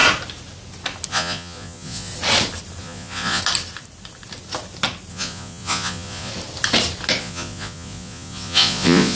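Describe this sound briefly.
Irregular small clicks, taps and rustles of hands fitting the metal pieces of a throttle lock onto a motorcycle handlebar end.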